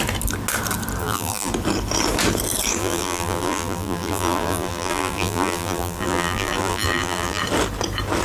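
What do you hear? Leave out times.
Close-miked crunching and chewing of salty beer snacks, potato chips and nuts, with many sharp crackling bites.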